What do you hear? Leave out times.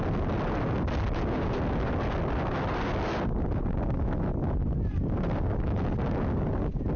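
Wind buffeting the microphone of a phone carried on a moving bicycle: a loud, steady, deep rush with no letup.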